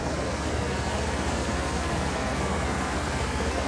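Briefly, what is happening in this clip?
Kawasaki Ninja 250 motorcycle engine running under way, its note rising and falling with the throttle, over steady wind rush.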